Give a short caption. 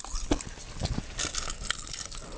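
Thin sheet ice being crunched and chewed, with pieces snapped off by hand: a dense, continuous run of sharp crackles close to the microphone.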